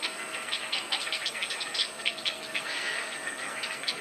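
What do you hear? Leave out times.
Forest ambience.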